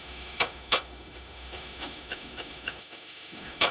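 Cubed ridge gourd sizzling in hot oil in a nonstick frying pan, a steady high hiss, with three sharp clicks of a spatula against the pan as the pieces are stirred.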